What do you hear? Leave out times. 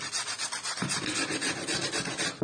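A raw potato being grated on the fine side of a flat metal grater.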